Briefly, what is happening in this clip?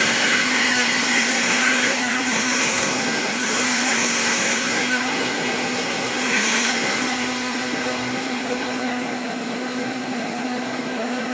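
Automatic pipe-welding arc on 4-inch carbon steel pipe, giving a steady hiss.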